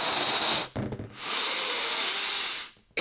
Sound effects > Natural elements and explosions
Inflating balloon and tying knot 1
Subject : A dude Inflating a balloon. Then tying a knot (over two fingers, pinch it, pass the band over) Date YMD : 2025 July 25 Location : Indoors. Rode NT5 with a NT45-o Omni capsule. Weather : Processing : Trimmed and normalised in Audacity.
ballon, Balloon, baloon, blowing, FR-AV2, human, indoor, inflate, Inflating, knot, male, mouth, NT45-o, NT5-o, NT5o, omni, omni-mic, Rode, rubber, Tascam, tying, unprocessed